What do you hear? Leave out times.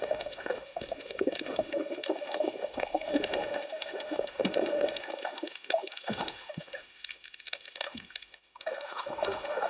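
Muffled underwater water noise picked up by a submerged camera.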